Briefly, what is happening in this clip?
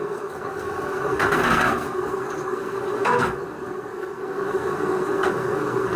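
Steady kitchen hum with occasional knocks and clinks of pots and utensils, as rice is put on to cook in a pot.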